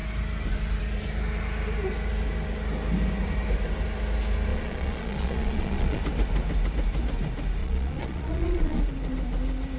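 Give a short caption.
ZW50 wheel loader's engine running, heard from inside the cab over a steady low machinery drone.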